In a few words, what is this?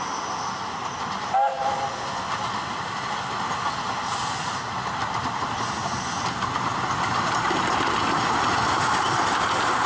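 steam locomotive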